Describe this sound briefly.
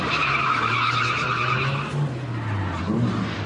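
Two Nissan drift cars, a Skyline R32 GT-R and a 180SX, sliding through corners in tandem: their engines rev up and down repeatedly while the tyres squeal.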